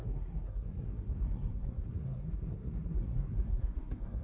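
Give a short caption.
Road and engine noise inside a moving car's cabin, picked up by a dashcam.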